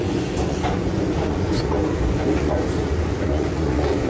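Moving escalator running, a steady mechanical rumble with faint intermittent clicks as the steps travel up.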